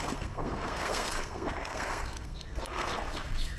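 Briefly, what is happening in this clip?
Creek water sloshing and splashing in uneven swells.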